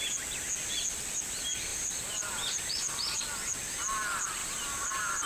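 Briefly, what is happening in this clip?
Summer rural morning ambience.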